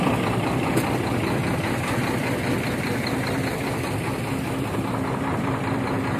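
Large truck engine idling steadily, with a steady low hum joining about two seconds in.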